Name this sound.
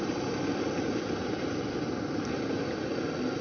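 stove burner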